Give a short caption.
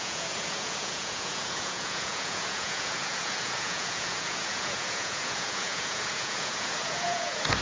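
Steady rushing of twin waterfalls pouring into a plunge pool.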